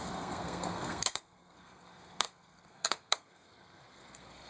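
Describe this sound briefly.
Steel coat-hanger wire sizzling with a steady hiss as it burns and sparks under the heavy current of a rewound microwave-oven transformer.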